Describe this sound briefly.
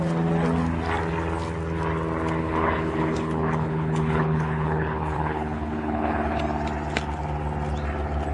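A steady engine drone with an even stack of tones.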